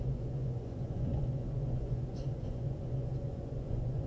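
Steady low hum in the room, with two brief faint scratchy rubs of an eraser on paper as pencil marks are cleaned up.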